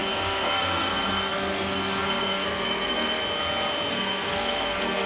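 Steady mechanical hum with an even rushing noise and several constant tones, like a fan or motor running without change.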